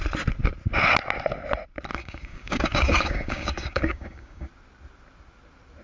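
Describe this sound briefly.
Handling noise from a small handheld camera.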